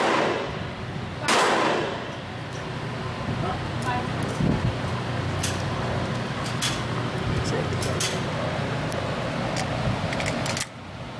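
Two gunshots about a second and a half apart, echoing around an indoor shooting range, followed by a run of small irregular clicks as .22 cartridges are pressed into a pistol magazine, with a louder knock near the end.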